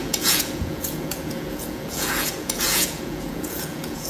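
A metal palette knife scraping and spreading thick sculpture paste on a palette board, mixing the light and dark green paste, in several short scraping strokes.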